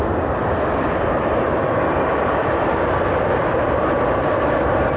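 Jet engines of a Boeing 777-300ER, its GE90 turbofans, running for takeoff with a steady rush of noise that grows slowly louder.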